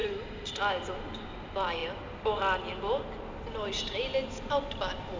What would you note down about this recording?
soundmap d: social ambiences/ listen to the people - in & outdoor nearfield recordings